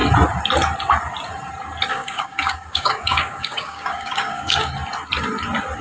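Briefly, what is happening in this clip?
Bully kutta puppy lapping milk from a bowl: quick, irregular wet clicks and slurps.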